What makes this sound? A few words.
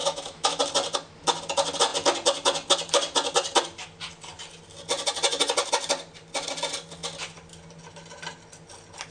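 fret saw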